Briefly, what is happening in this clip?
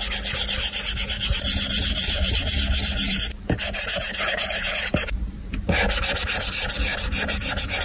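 Stylus tip rubbing and scratching across an iPad Pro's glass screen in painting strokes, with short pauses between strokes and a few light taps of the tip.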